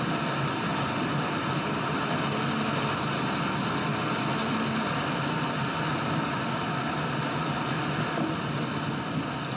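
Steady driving noise of a car heard from inside the cabin: an even rush of road and engine noise at a constant level.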